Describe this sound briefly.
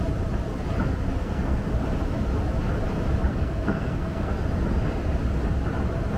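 Subway station ambience: a steady low rumble with indistinct voices mixed in.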